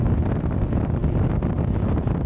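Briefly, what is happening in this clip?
Wind buffeting an action camera's microphone on a moving Honda Forza 350 scooter, with the engine and road noise running steadily underneath.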